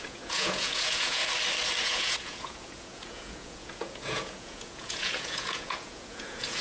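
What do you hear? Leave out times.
Cooked ramen noodles dropped from a glass bowl into a frying pan of bacon and warm bacon fat.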